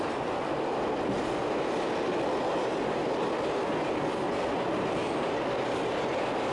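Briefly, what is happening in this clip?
A New York City subway car running along the track, heard from inside the car: steady, loud wheel-and-track noise.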